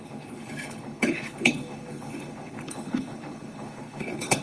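Raw eggs being set one at a time into a stainless steel pot, with a few light taps and clinks of shell against the steel and against the eggs already in it. The sharpest clink comes near the end.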